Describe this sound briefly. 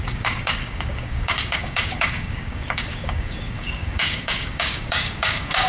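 Hammer striking a cold chisel, chipping old mortar out of a stone wall. The sharp metal taps come in irregular pairs.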